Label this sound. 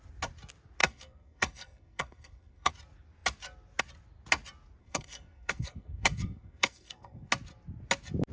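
garden hoe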